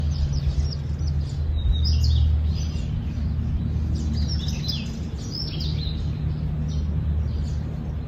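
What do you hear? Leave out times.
Small birds chirping in many short, scattered calls over a steady low hum.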